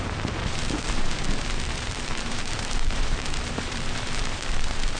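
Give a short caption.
Hiss and crackle of an old 1930s film soundtrack.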